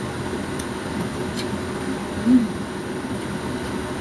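Steady rushing background noise like a running fan, with one brief low hum about two and a half seconds in.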